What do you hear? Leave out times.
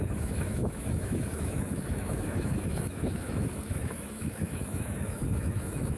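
Wind buffeting the microphone and tyres rolling over a packed dirt trail as a mountain bike descends at speed, with the bike knocking and rattling over bumps throughout.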